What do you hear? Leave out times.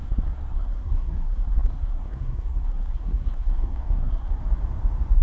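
Outdoor ambience of insects chirring steadily and high, with a few faint short chirps, over a low fluctuating rumble.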